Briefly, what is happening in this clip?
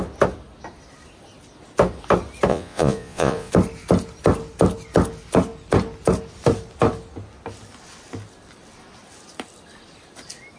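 Meat cleaver chopping minced meat on a wooden stump block.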